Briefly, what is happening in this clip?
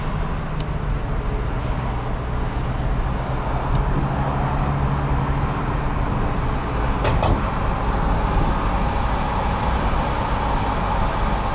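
Car engine and road noise heard from inside the cabin while driving at steady speed, a low hum that shifts a little in pitch as the car speeds up and slows.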